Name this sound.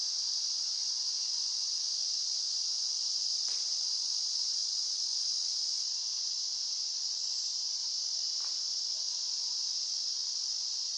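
insects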